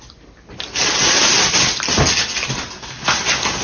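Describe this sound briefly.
A person biting into and chewing a crisp round biscuit.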